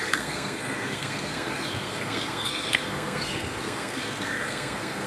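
Steady background hiss of room ambience with a few faint, short, high chirps and one small click about three seconds in.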